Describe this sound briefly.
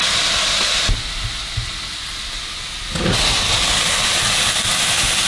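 Vegetables sizzling as they fry in a pan on a gas hob.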